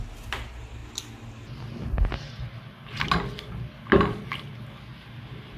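Silicone spatula stirring apple chunks in water in a pot: wet squelching and sloshing with several soft knocks against the pan, the loudest about halfway through.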